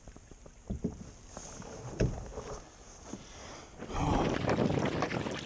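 Sit-on-top fishing kayak on the water: a couple of knocks on the hull, then from about four seconds in louder water splashing and sloshing around the boat, with some wind on the microphone.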